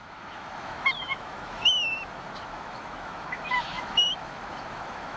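Bald eagle calling: a handful of short, high-pitched, squeaky calls that slide in pitch, the loudest about two seconds in, over a steady hiss.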